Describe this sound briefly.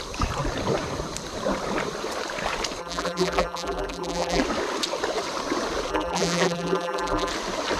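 Kayak paddle strokes dipping and splashing in river water, irregular and continuous, over the steady rush of the moving stream. A couple of strokes stand out louder than the rest.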